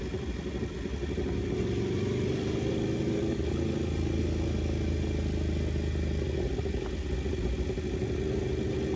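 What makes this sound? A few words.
motorcycle engine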